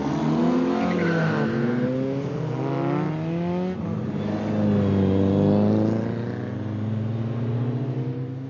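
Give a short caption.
Historic race and sports cars passing one after another at speed, their engines revving up and dropping back as they accelerate and change gear. Several engines are heard at once.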